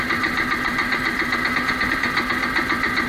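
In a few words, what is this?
motorcycle starter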